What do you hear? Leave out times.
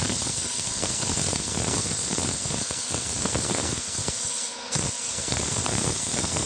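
Sandblasting gun blasting abrasive grit onto a glass panel to etch a frosted finish.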